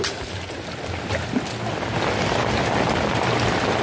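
Steady rain falling, a dense patter that grows louder about two seconds in. A single short click sounds just after the start.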